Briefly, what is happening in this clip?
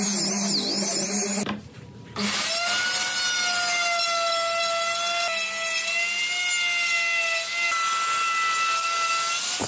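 Sharp knocks and clicks from boards and steel pipe clamps being set and tightened.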